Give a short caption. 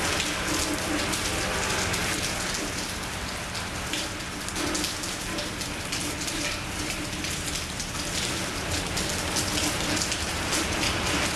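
Steady rain falling on a station platform while an Amtrak passenger train approaches.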